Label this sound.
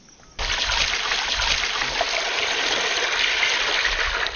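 pouring water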